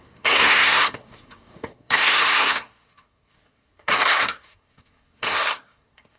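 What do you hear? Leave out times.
A metal-bladed snow shovel scraping across snow-covered concrete.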